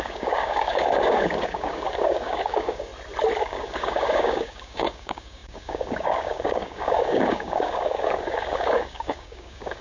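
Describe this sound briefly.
Clothes being washed by hand in a plastic basin.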